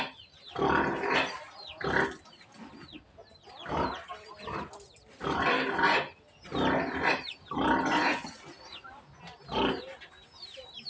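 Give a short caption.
Pigs squealing in their pens and chickens clucking, with faint high chirps throughout.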